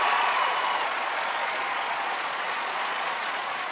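Large theatre audience applauding, slowly dying down.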